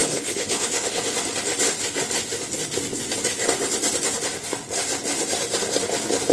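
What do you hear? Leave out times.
Roma shaving brush swirling lather into a full beard: a faint, continuous bristly rubbing and scratching.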